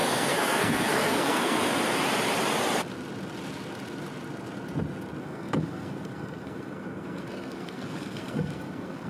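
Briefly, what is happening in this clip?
Steady rushing noise of wind on the microphone over a river in flood.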